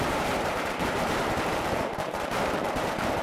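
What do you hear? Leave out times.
A string of 100,000 firecrackers going off in one unbroken, very loud barrage of rapid overlapping bangs, setting in suddenly.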